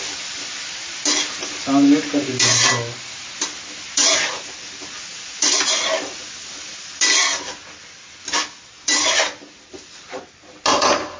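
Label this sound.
frying onions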